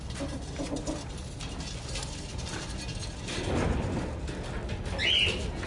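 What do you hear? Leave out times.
Budgerigars giving several short, sharp chirps scattered through.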